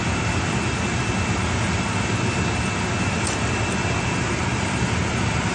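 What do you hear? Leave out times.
Hot oil sizzling steadily in a cooking pot as ingredients sauté, with two sharp clicks.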